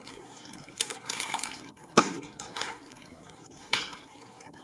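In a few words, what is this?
boiling water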